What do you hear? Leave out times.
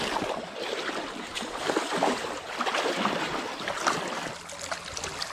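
River water splashing irregularly in the shallows as a chinook salmon thrashes at the surface, over the steady wash of the current.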